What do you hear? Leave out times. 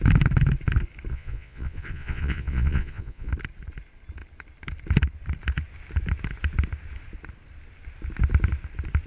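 Mountain bike rolling fast down a gravel singletrack: tyres crunching over the dirt and stones, with frequent irregular knocks and rattles from the bike over bumps, over a low wind rumble on the helmet-mounted microphone.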